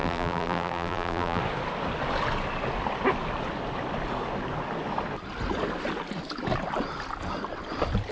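River water washing and rushing around an inflatable packraft among rocks, a steady wash that eases about halfway through. After that come scattered paddle splashes and knocks.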